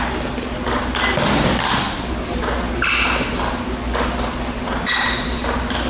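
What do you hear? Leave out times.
Table tennis ball being hit back and forth in a rally.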